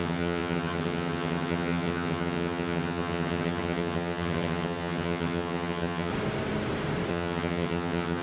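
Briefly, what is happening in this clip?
Kiddie car ride's machinery running steadily as the platform turns: a constant hum with a rushing noise, unchanging in pitch and level.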